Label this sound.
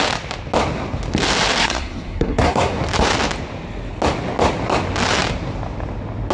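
fireworks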